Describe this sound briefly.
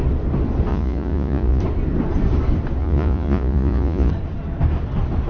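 Diesel railmotor standing with its engine running, a loud low rumble.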